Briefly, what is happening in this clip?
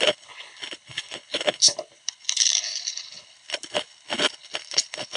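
A few light plastic knocks.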